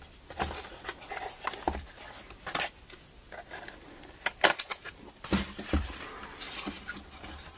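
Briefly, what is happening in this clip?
Cardboard packaging being handled by hand: irregular rustling, scraping and light clicks and taps as box flaps and inserts are pulled open and slid apart, with a few short pauses.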